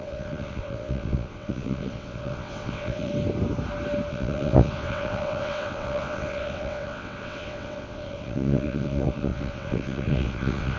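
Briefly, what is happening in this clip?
Twin jet engines of a Lufthansa Airbus A321neo on the runway. A steady whine dies away.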